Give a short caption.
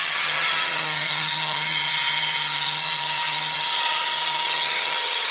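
Corded handheld angle grinder with a cutting disc slicing through a 6-inch PVC pipe.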